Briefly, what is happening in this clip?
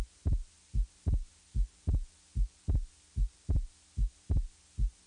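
Recorded heart sounds as heard on auscultation.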